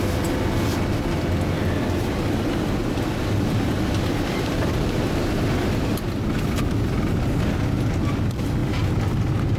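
Road noise heard from inside a vehicle driving fast over a bumpy snow-covered road: a steady low rumble of engine and tyres, with sharp knocks and rattles from the jolting.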